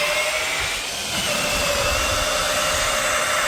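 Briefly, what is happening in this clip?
HOTO 12V brushless drill boring into a timber block with a wood drill bit, its motor whining steadily under load.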